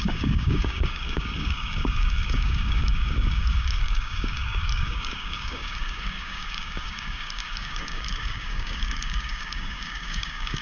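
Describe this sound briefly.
Underwater ambience picked up by a submerged camera: a constant crackle of scattered sharp clicks over a steady hiss.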